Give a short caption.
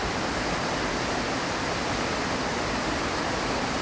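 Whitewater rapids of the Chenab River rushing steadily through a rocky gorge.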